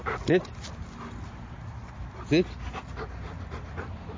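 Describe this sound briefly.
A black goldendoodle panting quickly and close by, in a steady run of short breaths.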